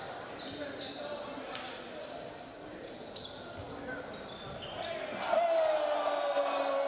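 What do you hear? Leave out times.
Live court sound of a basketball game in an echoing gym: the ball bouncing on the hardwood, short squeaks of sneakers on the floor, and the chatter of voices from the crowd and players.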